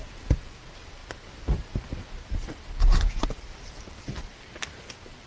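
Scattered taps, clicks and knocks of a person moving about in a canoe, with gear and the hull being bumped, and one heavier thump about three seconds in.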